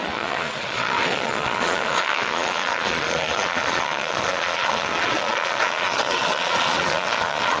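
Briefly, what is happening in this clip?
Jet engines of aircraft on approach to land. First an F/A-18 Hornet fighter's twin jet engines run loud, with a high whine that falls in pitch as it passes.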